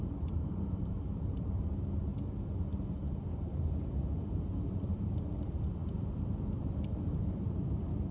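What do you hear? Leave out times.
Steady low rumble of a car driving on a wet highway, heard inside the cabin: engine and tyre noise, with a few faint ticks of rain on the windows.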